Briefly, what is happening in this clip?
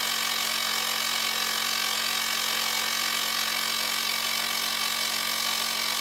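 UIBI portable jump starter's built-in electric air compressor running steadily while pumping up a car tire, a constant mechanical drone with several held tones that does not change. The tire is being brought up to its 39 psi target.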